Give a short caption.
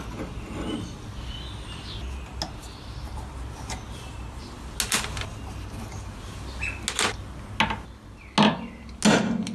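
Hammer blows on a steel pin punch, driving a pin out of a rusty iron scale beam held in a vise.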